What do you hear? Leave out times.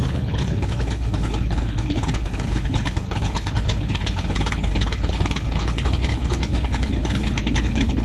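A 565-cubic-inch big-block V8 with aluminum heads, headers and a big cam, in a boat's sterndrive installation, running loud on the trailer.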